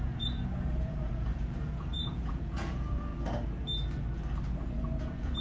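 Urban traction elevator car travelling upward with a steady low ride rumble. A short high beep sounds each time it passes a floor, four beeps evenly spaced about 1.7 seconds apart.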